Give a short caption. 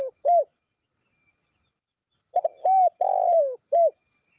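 Spotted dove (tekukur) singing vigorously.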